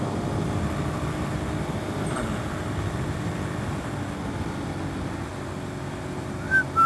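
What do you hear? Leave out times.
Suzuki SV650S's V-twin engine running at a steady cruising speed with wind rush.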